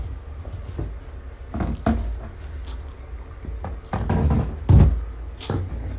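Irregular dull knocks and thumps from a person moving about a room and handling things, the loudest about four and a half seconds in, over a low steady hum.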